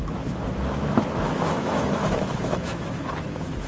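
A 2008 Hummer H3 crawling up a steep slope of sand and rock: the engine runs steadily under load as the tyres grind over the ground. There is a single sharp knock about a second in.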